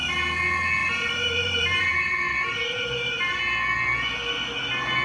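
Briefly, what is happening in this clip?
German two-tone emergency-vehicle sirens (Martinshorn) on Red Cross vehicles, stepping back and forth between two pitches.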